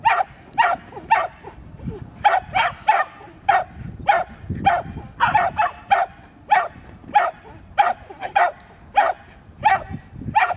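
A dog barking again and again, about two sharp barks a second, while running.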